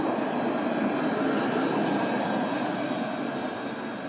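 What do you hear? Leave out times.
Alstom Citadis low-floor electric tram passing close by.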